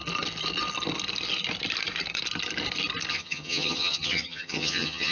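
A metal spoon stirring iced coffee in a clear cup: ice cubes clink and rattle against the spoon and the cup walls in quick, continuous knocks.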